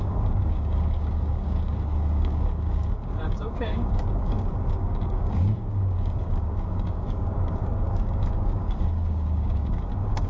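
Inside the cabin of a 1975 Chevrolet Corvette on the move: its small-block V8 and the road give a steady low drone, with loose car parts in the rear storage area rattling and clicking throughout.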